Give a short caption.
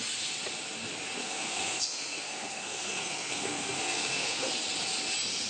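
Bottle filling and capping line running.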